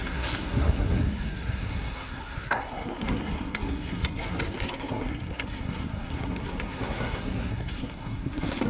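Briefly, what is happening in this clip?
Mountain bike rolling along a dirt singletrack: wind buffeting the microphone and tyres running over the dirt, with the bike's frame and parts clattering and clicking sharply over bumps.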